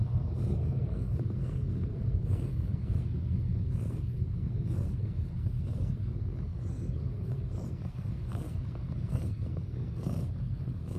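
Domestic cat purring steadily while being stroked, a low continuous purr.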